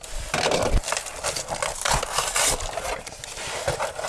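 A cardboard parcel being opened by hand: packaging and paper rustling and scraping, with irregular knocks, the sharpest about two seconds in.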